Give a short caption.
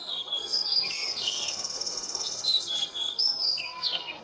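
Oriental magpie-robin (kacer) singing a continuous run of varied, clear whistled phrases. A buzzy rattling trill breaks in several times.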